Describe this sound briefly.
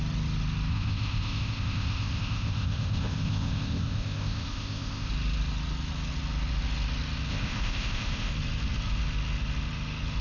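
An engine running steadily at idle, a low even hum that holds its pitch.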